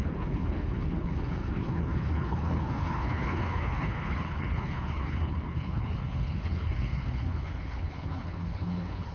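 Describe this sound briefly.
Road noise inside a moving car's cabin.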